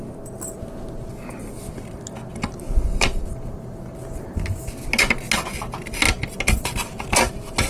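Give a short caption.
Scattered small clicks, taps and scrapes of a plastic lamp base plate being handled and worked free by hand.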